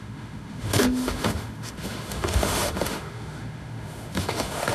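Plastic cassette dictation machines being handled: a sharp clack about a second in, then rustling and scraping, and a few more clicks near the end.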